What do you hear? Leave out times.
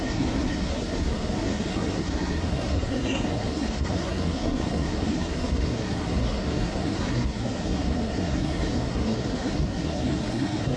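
Fifth-generation Hong Kong Peak Tram funicular car running along its track, heard from inside the cabin: a steady low rumble with a faint steady high whine.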